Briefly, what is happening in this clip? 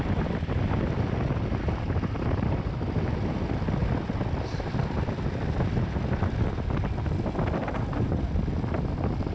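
Motorcycle engine running as the bike rides along a dirt road, mixed with heavy wind noise on the microphone.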